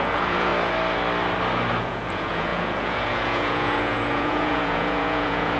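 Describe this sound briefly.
Steady low mechanical hum made of several held tones, with a faint hiss: the room's background noise.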